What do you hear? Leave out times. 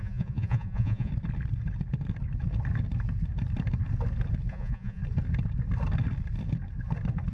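Wind buffeting the microphone aboard a sailing catamaran: a steady, loud low rumble that flutters constantly in level, with a faint hiss above it.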